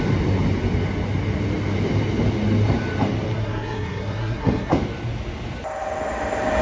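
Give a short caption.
A Northern Class 319 electric multiple unit running along the platform.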